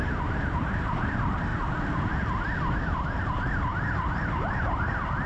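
An emergency-vehicle siren in its fast yelp mode, its pitch sweeping up and down about three times a second without a break, over a steady low rush.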